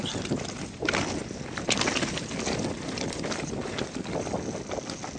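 Commencal Meta mountain bike descending a rocky, rutted trail: tyres rolling over loose stone with a steady run of rattles and knocks from the bike, and wind rushing over the microphone. The noise eases a little near the end.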